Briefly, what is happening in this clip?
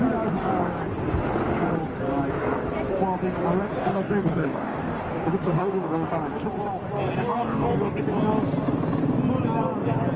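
AH-64 Apache attack helicopter's rotor and twin turbine engines during a display flight, heard under voices.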